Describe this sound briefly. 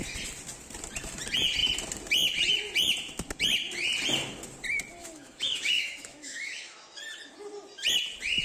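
Cockatiels flapping their wings as several birds take off and land on the perch.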